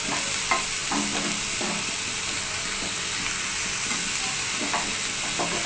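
Chicken tikka skewers sizzling as they fry in butter in a nonstick frying pan: a steady frying hiss that drops out for a moment near the end.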